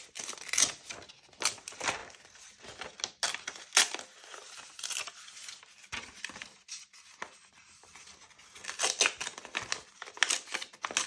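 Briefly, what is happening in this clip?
Paper being handled close up: irregular crinkling and tearing.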